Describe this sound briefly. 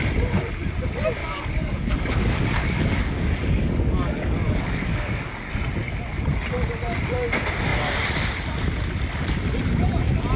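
Water splashing and churning against a boat's hull as a great white shark thrashes at a bait on the surface, with wind buffeting the microphone.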